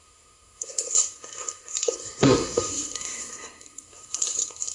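Protective cover sheet being peeled back from a diamond-painting tissue box cover: paper-and-plastic crinkling and rustling, with a click about a second in and a louder knock of the box being handled about halfway through.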